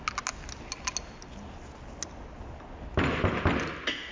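Small metal parts of a high-pressure rotary nozzle being handled at a workbench: a few light clicks early on, then louder knocking and scraping about three seconds in and again near the end as a part is worked into the nozzle housing.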